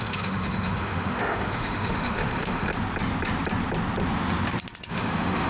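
Hand ratchet clicking as it turns a triple-square bit socket on an already-loosened rear brake caliper bolt: a run of sharp clicks about four a second, then a few more close together near the end.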